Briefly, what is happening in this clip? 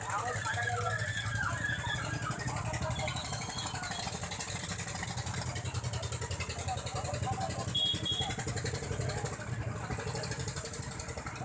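Vehicle engines running steadily on a road, under overlapping voices.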